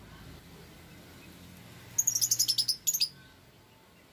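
Lovebird in breeding condition giving a rapid, shrill burst of chirps about two seconds in, lasting about a second, over a low steady rumble.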